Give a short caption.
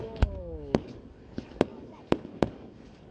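Fireworks display.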